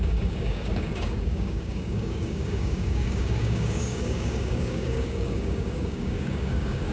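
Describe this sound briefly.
Pieces frying in hot oil in a large aluminium pot, sizzling steadily, with a metal ladle clinking and scraping against the pot a few times, over a steady low rumble.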